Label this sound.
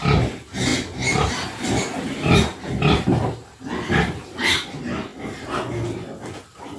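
pig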